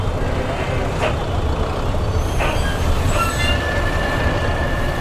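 Bus engine and road rumble heard from inside the passenger cabin: a steady low drone with a few short rattles or knocks, and a thin high whine held for about a second and a half midway.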